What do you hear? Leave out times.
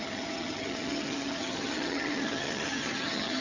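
Shark upright vacuum cleaner running steadily as it is pushed and pulled across a thick shag rug. The motor's hum holds a steady tone, while the whoosh of its airflow rises and falls with each stroke.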